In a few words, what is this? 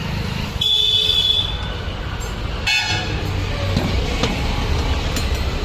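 vehicle horn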